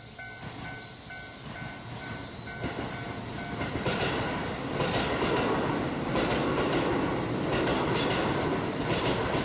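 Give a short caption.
Japanese level-crossing warning bell ringing steadily while a Keio electric commuter train passes over the crossing.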